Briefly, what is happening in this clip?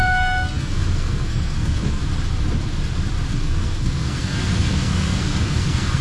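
Ford pickup truck's engine idling right after being started on fresh oil following an oil change.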